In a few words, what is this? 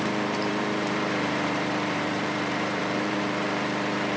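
lawn mower engine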